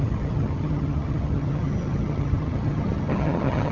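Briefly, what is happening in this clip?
Outdoor city traffic noise with wind rumbling on the microphone.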